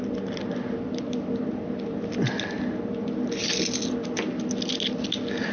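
Small ticks, clicks and scraping as a broken BOA lace cable is pulled out of a snowboard boot's lace guides and dial by hand, with a louder scratchy rustle about three and a half seconds in and again near five seconds.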